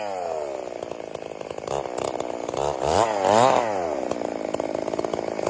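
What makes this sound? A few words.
chainsaw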